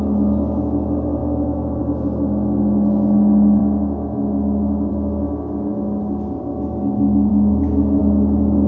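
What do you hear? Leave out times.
Large hanging gong played continuously with a mallet: a deep, sustained wash of overlapping ringing tones that swells and ebbs as it is kept sounding.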